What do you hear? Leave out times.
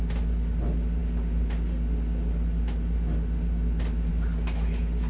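Steady low hum of a window-type air conditioner running, with scattered faint clicks throughout.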